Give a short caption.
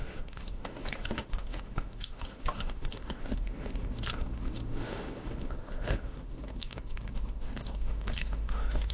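Close-miked crunching and chewing of spicy boiled crayfish, with frequent sharp, irregular cracks and clicks as the shells are pulled apart and the meat is eaten.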